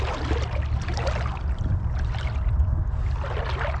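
Shallow pond water splashing and sloshing in irregular bursts around a northern snakehead speared on a three-pronged fish gig as it is worked up through the water.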